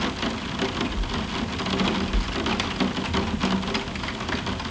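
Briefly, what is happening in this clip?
Moderate summer rain falling on a roof window: a steady, dense patter of drops on the glass, with no thunder.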